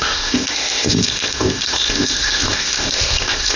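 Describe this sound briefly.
Irregular handling noises: scattered clicks, light knocks and rustling.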